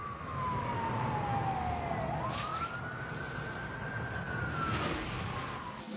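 A siren wailing over a low city traffic rumble. Its pitch falls slowly, then swings back up, holds and slides off near the end. There is a brief whoosh about two and a half seconds in.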